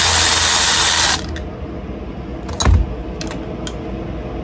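Cordless drill running for about two seconds with a steady motor whine, backing out a fastener on an outboard's fuel pump. It stops abruptly. About a second and a half later comes a single sharp knock, followed by a few small clicks of metal parts being handled.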